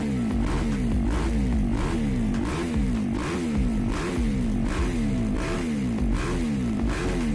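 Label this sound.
motorcycle engine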